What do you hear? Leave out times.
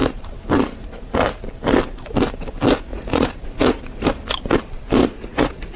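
Close-miked crunching and chewing of frozen matcha ice, bitten off a spoon mouthful by mouthful.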